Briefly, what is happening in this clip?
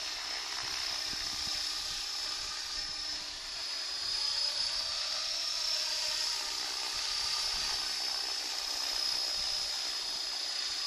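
Align T-Rex 500 flybarless electric RC helicopter hovering: a steady high whine from its motor and drive, over the whoosh of the spinning rotors, wavering a little in pitch.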